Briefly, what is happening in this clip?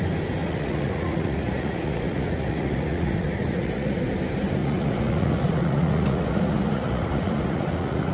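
Steady engine hum with street traffic noise around it.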